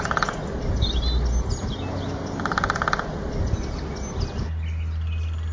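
Great spotted woodpecker drumming: two short, rapid rolls of strikes on wood, each about half a second long and about two and a half seconds apart. This is the male's drumming call to the female. Small birds chirp faintly in the background.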